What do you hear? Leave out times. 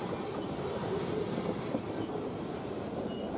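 Freight train's tank cars and covered hoppers rolling past close by: a steady rumble and clatter of steel wheels on the rails.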